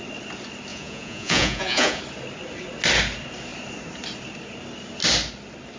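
Ball of flour dumpling dough slammed down onto a kitchen countertop during kneading: three heavy thuds about a second and a half to two seconds apart, with a smaller knock just after the first.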